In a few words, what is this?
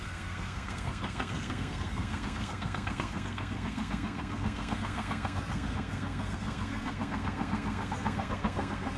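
reversing alarm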